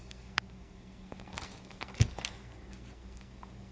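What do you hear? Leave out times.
Raw bacon strips being handled and laid onto a stovetop griddle tray: soft crinkling and scattered light clicks.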